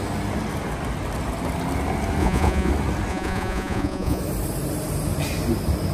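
City street traffic rumble, swelling about halfway through. From about three and a half seconds in, a tram runs past close by on street tracks.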